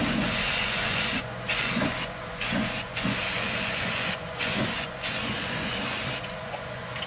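Aerosol spray can of self-etching primer hissing as it sprays in several bursts with short breaks between them, stopping about a second and a half before the end.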